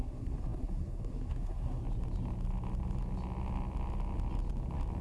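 Steady road and engine noise heard inside a moving Mercedes-Benz car's cabin at expressway speed: a constant low rumble with a steady engine hum.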